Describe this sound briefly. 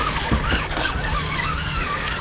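Hooked northern pike splashing and swirling at the water's surface as it is reeled toward the boat.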